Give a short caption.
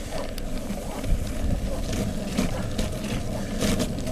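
Wind buffeting the microphone on a moving bicycle, a steady uneven rumble, with the bike's tyres rolling over wet pavement and a few small clicks and knocks.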